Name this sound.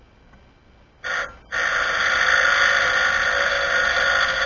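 hiss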